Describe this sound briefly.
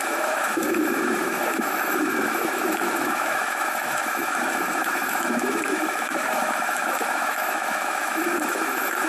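Underwater reef ambience recorded with the camera submerged.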